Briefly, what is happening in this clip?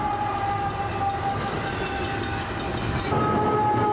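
Double-stacked container well cars of a long intermodal freight train rolling past close by: a steady rumble and clatter of steel wheels on rail.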